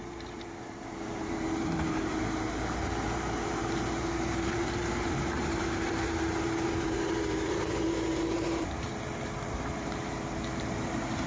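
Lifted Jeep Cherokee Trailhawk on 31-inch Nitto Trail Grappler tyres crawling slowly over rocks, its engine running under light load with a steady hum. It gets louder about one and a half seconds in and drops back near the end.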